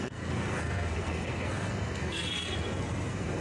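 A car's engine running at low speed close by, a steady low hum over street traffic noise, with faint voices around it. A short high-pitched sound comes about two seconds in.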